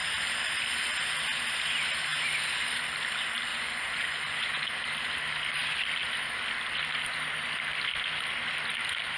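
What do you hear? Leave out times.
Garden hose running water into a plastic watering can: a steady splashing trickle.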